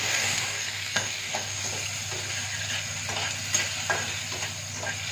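Kadhi tempering sizzling in hot oil: fenugreek seeds, curry leaves and garlic frying in a pan as they are stirred, with a spoon clicking against the pan about six times.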